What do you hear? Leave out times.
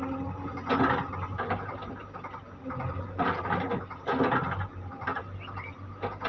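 Diesel engines of a backhoe loader and an Eicher 548 tractor running steadily, with several louder bouts of clatter as the excavator bucket tips earth and stones into the tractor's trolley.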